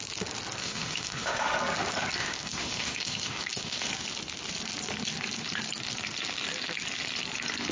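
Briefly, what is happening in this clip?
Banana-leaf-wrapped bhetki fish parcels frying in hot mustard oil in a kadai.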